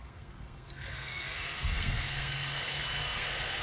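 Power drill with a 1/8 inch bit pre-drilling pilot holes in wood so the screws won't split it. It starts about a second in, its whine rising as the motor spins up and then running steadily.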